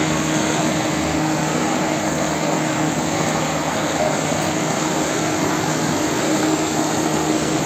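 Steady rushing of muddy floodwater flowing down a street: an even, unbroken noise with a faint low hum under it.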